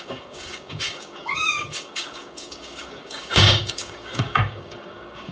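A tabby kitten gives one short, rising meow. A little past halfway comes a loud thump, then a few lighter knocks, as the kitten leaps and paws at the wall after a moth.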